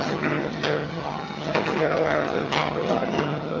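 Indistinct chatter of spectators by the court, voices overlapping, with a few sharp knocks.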